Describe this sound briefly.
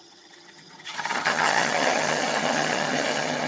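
Bosch Tassimo pod coffee machine making the frothy milk from a milk pod.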